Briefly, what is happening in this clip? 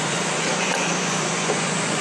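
Steady outdoor insect drone, high and even, over a low steady hum.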